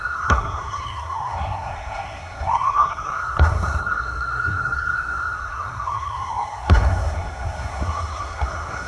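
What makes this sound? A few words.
fireworks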